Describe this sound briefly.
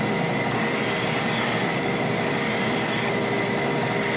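Stroke sander running: the long abrasive belt runs steadily over its pulleys while a hand-held pressure block pushes it down onto a wooden harp panel. A steady high whine sits over the sanding noise.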